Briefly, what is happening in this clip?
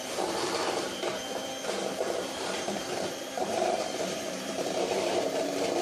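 Electric hand mixer running steadily at speed, its beaters whipping cold heavy cream in a stainless steel bowl.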